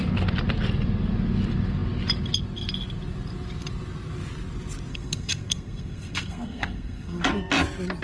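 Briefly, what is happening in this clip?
Scattered metallic clicks and clinks as scooter drum-brake shoes and their return springs are handled and fitted onto the rear brake plate.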